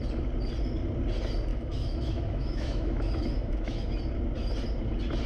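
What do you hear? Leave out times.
Riding noise from a BMX bike on a city street: a steady low rumble of wind buffeting the camera's microphone, with continual rattling clicks from the bike and camera mount over the road surface.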